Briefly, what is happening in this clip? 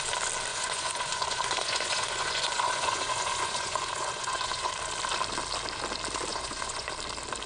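Chicken pieces frying in hot oil in a pot, a steady sizzling crackle.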